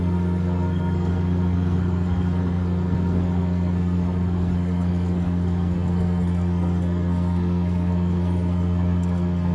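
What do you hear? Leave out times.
ATV engine running at a steady cruise along a paved road, a constant low drone that holds the same pitch throughout.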